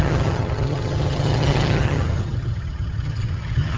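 A motor vehicle engine running with a steady low hum, under a wider rushing noise that swells over the first two seconds and then fades, with a short low bump near the end.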